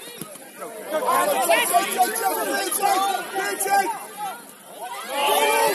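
Several voices shouting and calling over one another, players and touchline spectators at a youth football match, with no words clear; loudest in the middle and again near the end.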